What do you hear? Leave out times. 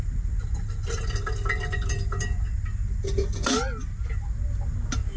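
Teaware being handled while tea is poured: a run of sharp clinks of cups, lid and pot knocked together.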